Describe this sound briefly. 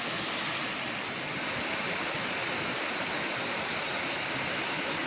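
Steady rush of a shallow river running over rocks.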